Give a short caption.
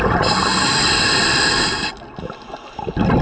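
Scuba regulators underwater: long gurgling rushes of exhaled bubbles, broken by short pauses between breaths.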